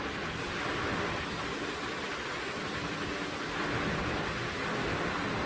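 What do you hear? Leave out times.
Calgary Transit CTrain light rail train running alongside the platform: a steady rumble with a low hum.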